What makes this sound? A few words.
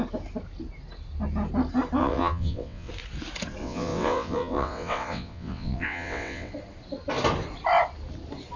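chicken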